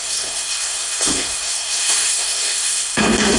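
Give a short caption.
Sea bass fillets sizzling steadily in a frying pan.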